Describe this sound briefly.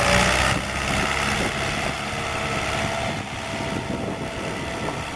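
David Brown 990 Selectamatic tractor's four-cylinder diesel engine working under load while ploughing.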